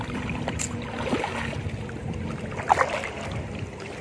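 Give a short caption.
Water sloshing and splashing as a man wades knee-deep through a shallow pond beside a gill net.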